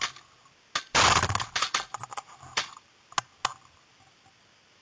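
A 12-gauge Beretta Xtrema semi-automatic shotgun firing once at flying geese, a very loud blast about a second in, close enough to overload the recording. Sharp clicks and knocks come before it and scattered single knocks follow.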